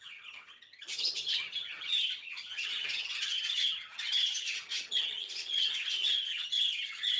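A flock of budgerigars chattering: a dense, continuous run of short chirps and warbles, faint at first and fuller from about a second in.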